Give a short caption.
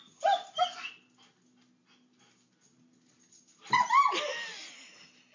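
A dog barking and yipping in separate bursts, some calls drawn out into whines.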